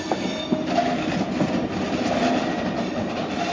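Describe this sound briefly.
SBB double-deck push-pull passenger train with an Re 460 electric locomotive rolling slowly over the curves and points of a station throat.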